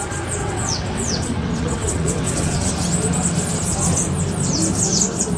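Hummingbirds chittering: a steady stream of high, squeaky chips, with a couple of quick falling squeals about half a second in.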